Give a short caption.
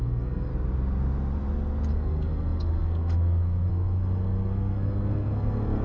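Toyota Aygo's 1.0-litre three-cylinder petrol engine heard from inside the cabin, accelerating with its pitch rising in steps through the gears over steady road rumble.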